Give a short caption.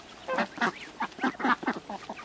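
A flock of domestic ducks quacking continuously in rapid, overlapping calls.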